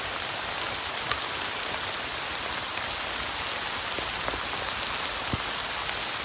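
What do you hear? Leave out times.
Steady light rain falling on the forest's leaf litter and branches, a constant hiss with scattered sharp ticks of single drops landing close by.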